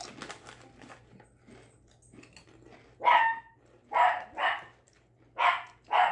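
A dog barks five times, a single bark and then two quick pairs, starting about three seconds in. Before that comes faint crunching of potato chips being chewed.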